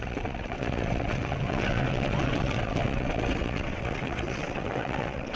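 Wooden roller coaster train rumbling and clattering along its track at speed, with wind rushing over the microphone.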